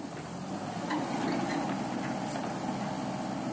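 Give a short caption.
Komatsu PC78 hydraulic excavator's diesel engine running under load while the boom, arm and bucket are worked.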